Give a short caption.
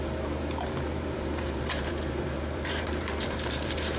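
A few separate crackles as thin, brittle potato chips are handled.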